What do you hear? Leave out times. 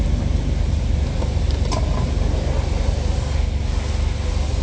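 Coins dropping into the coin slot of a self-service car wash payment terminal.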